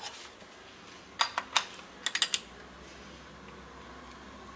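A few sharp metal clicks and taps from a hand tool on a Volkswagen diesel engine's timing-belt tensioner, as a hex key is fitted to it: two single clicks about one and a half seconds in, then a quick run of three or four about a second later.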